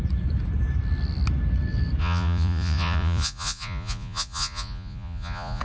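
Wind rumbling on the microphone, then a quick run of about nine sharp plastic clicks in just over a second as the parts of an Academy M9 airsoft pistol are worked by hand.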